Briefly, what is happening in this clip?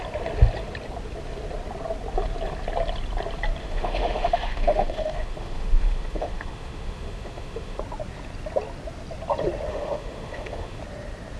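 River water heard from under the surface through a camera's waterproof housing.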